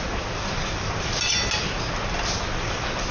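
Steel motorcycle fork spring, its end coil heated red-hot, clinking on a metal plate as it is stood on end and pressed down to bend the hot coil flat: a quick cluster of two or three sharp metallic clinks about one and a half seconds in.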